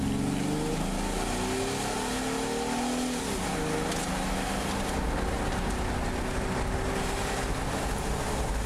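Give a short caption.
Intake and engine sound of a 2001 Chevrolet Blazer's 4.3-litre V6, fitted with a Spectre aftermarket intake. It is revved.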